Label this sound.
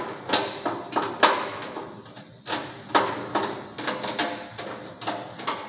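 sheet metal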